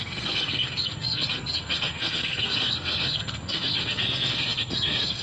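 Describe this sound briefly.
Wild birds chirping continuously, many short overlapping calls, over a thin steady high-pitched tone.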